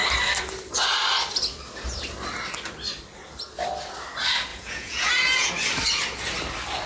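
Parrots calling: a few separate short calls, the loudest about half a second in and another about five seconds in.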